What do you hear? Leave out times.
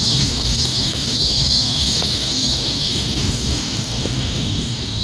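Insects calling in the trees: a steady, very high-pitched buzz with runs of rapid, evenly repeated chirps, over a low rumble.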